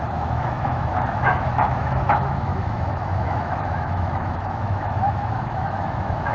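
Engines running with a steady low rumble as a line of motorcycles rides slowly onto a ferry's stern ramp, with a few brief knocks about one and a half to two and a half seconds in.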